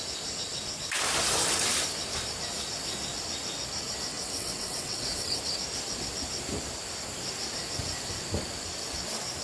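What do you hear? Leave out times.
Steady, high-pitched chirping of insects such as crickets.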